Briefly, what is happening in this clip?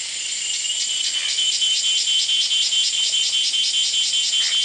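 A dense, steady chorus of forest insects shrilling high.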